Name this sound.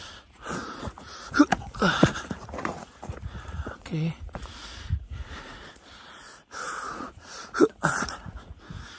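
breathing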